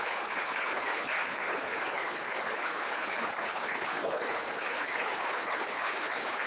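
Audience applauding, dense and steady clapping.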